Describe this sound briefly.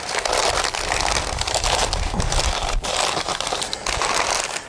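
Paper crinkling and crackling as it is folded tightly around a smoked beef brisket on a metal sheet pan.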